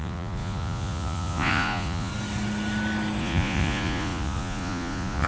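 Electric brushless motor and propeller of a Dynam Sbach 342 RC aerobatic plane flying overhead: a steady drone whose pitch shifts a couple of times. A short rush of noise about one and a half seconds in, and a sharp click near the end.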